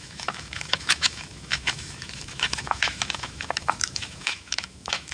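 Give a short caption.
Clear plastic packaging crinkling and crackling in the hands in irregular handfuls.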